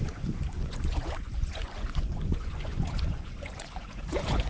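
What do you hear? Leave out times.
Wind buffeting the microphone in uneven gusts, over small waves lapping at the rocky shore.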